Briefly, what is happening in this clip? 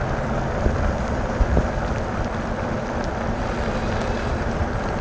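Steady wind rushing over the microphone of a camera riding along on a moving e-bike, with low tyre-on-pavement rumble.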